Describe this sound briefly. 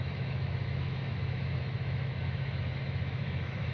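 Diesel engine of a small log-boom tug running steadily, a low even throb.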